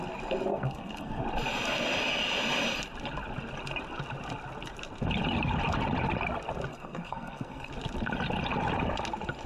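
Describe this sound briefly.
Scuba diver breathing through a regulator.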